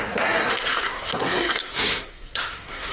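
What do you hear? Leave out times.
Crinkling, rustling handling noise from gloved hands.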